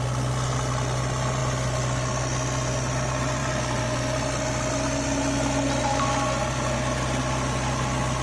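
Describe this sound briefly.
A steady, low engine-like drone, even in pitch and loudness throughout.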